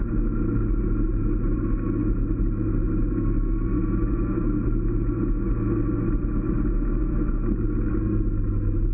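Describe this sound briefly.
Motorcycle engine running steadily while riding at road speed, its note shifting a couple of times, with rushing noise over the microphone.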